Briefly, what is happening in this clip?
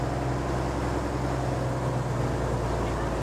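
Small diesel shunting locomotive's engine running steadily, heard from inside its cab as it moves slowly along the track.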